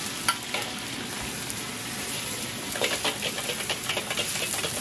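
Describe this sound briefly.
Vegetables sizzling as they are stir-fried in a wok over a high gas flame, with the steady rush of the burner. A metal wok ladle scrapes and clacks sharply against the wok several times.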